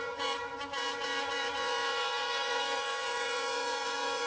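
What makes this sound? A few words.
train horn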